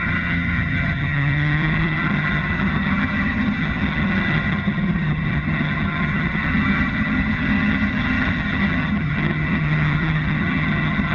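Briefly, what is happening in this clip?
Rotax Max kart's 125cc single-cylinder two-stroke engine, heard up close from onboard. It revs up and drops off again and again as the kart accelerates and brakes around the circuit.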